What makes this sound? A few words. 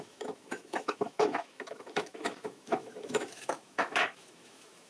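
drill press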